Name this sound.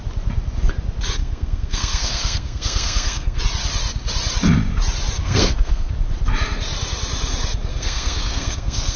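spray can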